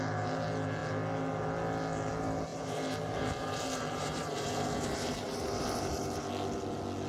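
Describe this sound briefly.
Several racing powerboats running flat out past the shore: a loud, steady engine drone whose pitch shifts slightly as they pass.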